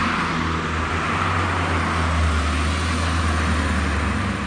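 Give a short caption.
Sports car engines accelerating hard past the roadside, an Audi R8 Spyder first, its engine pitch climbing again and again as it pulls away.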